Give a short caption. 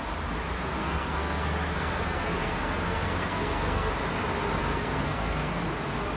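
R179 subway train standing at the platform with its doors open.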